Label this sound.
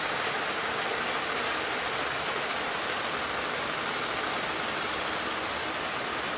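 surf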